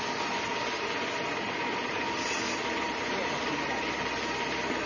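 A drum screen (rotary sieve) running steadily, its motor and turning steel drum giving a continuous mechanical hum with a faint steady whine.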